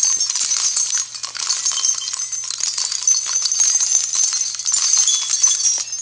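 Jingling, bell-like shimmer of many small rapid strikes over a steady low hum. It thins out and stops near the end.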